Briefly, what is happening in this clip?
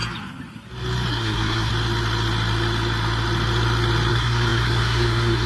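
Kubota M6040SU tractor's diesel engine running steadily under load as it pulls a disc plough through wet, muddy ground.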